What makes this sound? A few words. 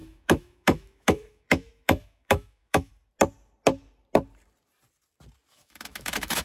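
tarp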